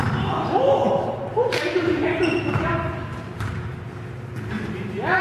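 Players' shouts and calls echoing in a gymnasium, with a few thuds of the soccer ball being kicked, the clearest about one and a half seconds in.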